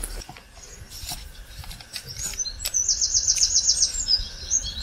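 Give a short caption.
Small bird singing.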